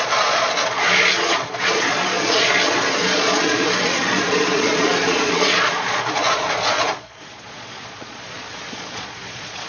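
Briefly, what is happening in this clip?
Water from a garden hose pouring into a plastic barrel as it is filled.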